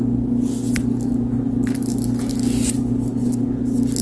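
Spider plant leaves rustling and brushing close to the microphone in a few soft, brief rustles, over a steady low hum.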